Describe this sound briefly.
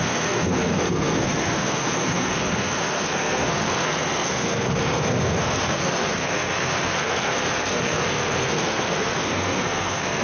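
Heavy rain pouring steadily during a thunderstorm.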